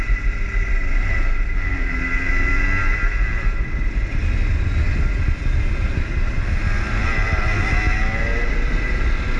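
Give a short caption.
Rotax hire kart's two-stroke engine heard onboard, its pitch rising and falling again and again as the kart accelerates and backs off through the laps.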